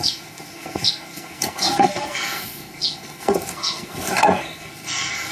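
Heavy ebony billets knocking against one another as they are handled. There are three sharp wooden knocks about one and a half, three and four seconds in, the last the loudest.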